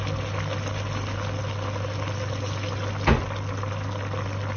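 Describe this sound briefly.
A pot of chicken simmering in its broth: a steady bubbling hiss over a constant low hum, with a few sharp clicks and knocks from the pot and lid.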